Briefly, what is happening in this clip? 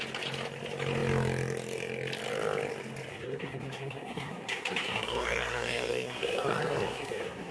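Car and motorcycle engines running hard as they circle the vertical wall of a wall-of-death drum, the sound swelling and fading over and over as they pass.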